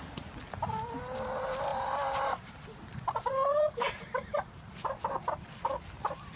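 Domestic hen calling while being grabbed and held: one long drawn-out squawk, then a bending call and a run of short clucks near the end.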